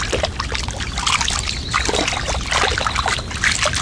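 Small irregular splashes and trickles of lake water as a fish is released by hand at the water's edge.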